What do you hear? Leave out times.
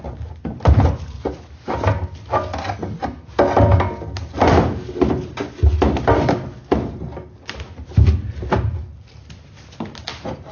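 Steel telescoping way cover sections of a CNC mill being worked together by hand as the last section, with its new wiper, is tilted into place: a string of irregular clunks and metallic knocks as the sheet-metal pieces bang against each other and the wooden workbench, some with a short ring.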